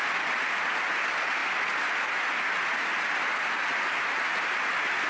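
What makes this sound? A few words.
applause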